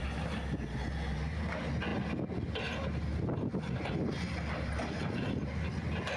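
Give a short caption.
Diesel engines of a Hitachi hydraulic excavator and dump trucks running steadily with a low drone.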